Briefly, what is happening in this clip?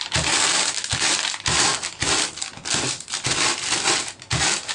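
Potato chips crushed inside a sealed Lay's bag under a wooden rolling pin: crinkling of the plastic bag and crackle of breaking chips, rising and falling with repeated strokes of the pin.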